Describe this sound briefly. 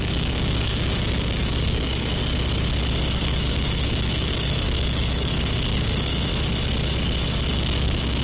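A Boeing Stearman biplane's radial engine and propeller running steadily in cruise flight, a loud, even drone heard from the open cockpit along with rushing wind.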